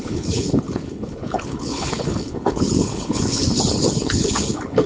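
Water lapping against a boat's hull and a landing net held in the water, with light wind on the microphone and a few small knocks.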